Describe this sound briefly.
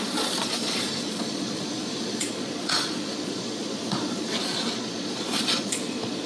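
Metal ladle clinking against a steel stockpot and a ceramic bowl while foam is skimmed off boiling chicken bones for broth: scattered light clinks.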